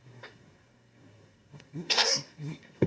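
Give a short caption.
Squeaker in a plush alligator toy squeaking in short, high, wavering bursts, several times, as a Pembroke Welsh corgi bites and shakes it.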